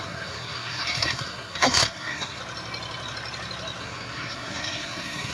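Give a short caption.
New Holland diesel tractor engine running steadily at low revs as it hauls a heavily loaded sugarcane trailer.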